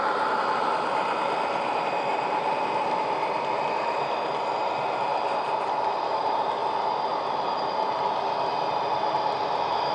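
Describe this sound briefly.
Model freight train with diesel locomotives rolling past on the layout's track.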